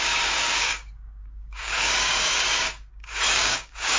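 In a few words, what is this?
jigsaw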